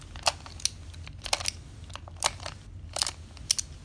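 A plastic skewb puzzle being turned through the sledgehammer sequence (R' F R F'): a series of sharp clicks and clacks as its corner halves snap through each quarter-turn, spaced irregularly about half a second to a second apart.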